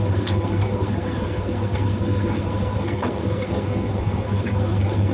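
Marker pen writing on a whiteboard: a run of short, quick, faint strokes over a steady low hum.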